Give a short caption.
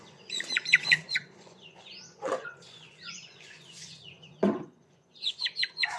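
Brahma chicks peeping in quick runs of short, high chirps.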